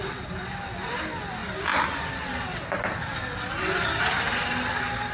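Electric mini trials bike's motor whining, its pitch rising and falling as the throttle is worked. A sharp knock about two seconds in is the loudest sound, followed about a second later by two quick clicks.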